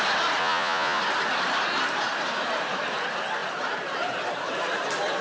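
A large theatre audience laughing hard after a punchline, the laughter easing slightly toward the end.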